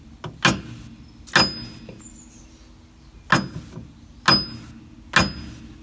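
Five hammer blows on a wooden block, driving a new kingpin bearing race into a Suzuki Jimny's front swivel hub; each is a sharp knock, most with a brief high metallic ring after it. The race is going in crooked rather than squarely.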